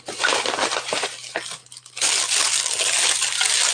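Wrapping crinkling and rustling as something is unwrapped by hand, in two stretches with a short pause about two seconds in.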